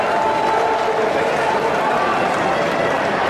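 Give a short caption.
Fencing-hall ambience: a steady hubbub of many voices in a large hall, with a few short sharp knocks and squeaks scattered through it, from footwork and blades on the piste.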